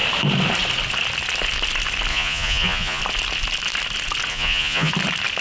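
Silkworm pupae frying in hot oil in an iron wok: a steady sizzle with faint small clicks, as they are ladled out into a perforated strainer once crisp.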